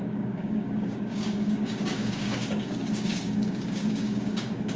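A steady low hum from a running kitchen appliance, with faint light knocks and rustles of food being moved about in an open refrigerator.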